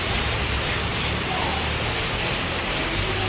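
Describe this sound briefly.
Steady rain falling, an even hiss of drops that holds constant throughout.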